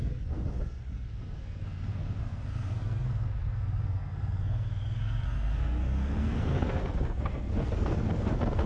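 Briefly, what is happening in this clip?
Motorcycle engine running under wind noise on the microphone while riding uphill.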